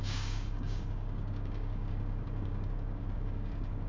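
Fire truck's engine idling steadily, with a sharp hiss of air about a quarter second in lasting about half a second, then a brief second hiss: the air brakes being set as the truck comes to a stop.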